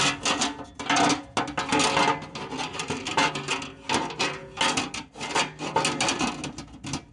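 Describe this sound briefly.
Sheet-metal belt guard cover being fitted over a belt-driven pressure washer's pulleys.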